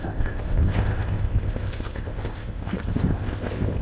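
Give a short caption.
Wind buffeting the microphone during a fast mountain bike descent on a dirt trail, with the tyres rolling over the ground and the bike rattling and clattering over roots and stones in many short knocks.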